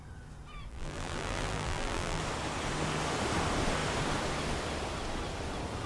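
Ocean surf breaking on a beach, a steady rushing wash of noise that comes up about half a second in.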